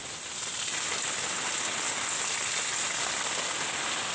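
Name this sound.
garden hose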